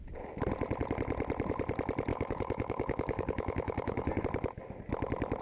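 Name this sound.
paintball gun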